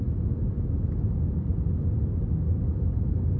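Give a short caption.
Airbus A321 cabin noise: the engines and airflow heard from inside the cabin as a steady low rumble, with a faint thin whine above it.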